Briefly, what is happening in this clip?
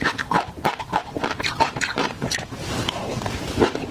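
Close-miked chewing of a mouthful of tobiko fish roe.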